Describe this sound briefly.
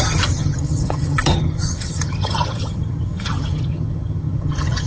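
Water splashing and trickling.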